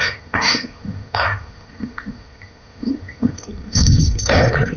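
A few soft rustles and scratches on plush fabric. About three and a half seconds in, a small bell inside a toy ball jingles rapidly for under two seconds, with a couple of dull knocks as the ball is jostled.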